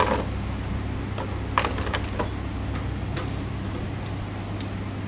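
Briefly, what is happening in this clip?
Scattered clicks and crackles of a plastic packaging tray and a plastic neckband earphone being handled as it is lifted out of the box.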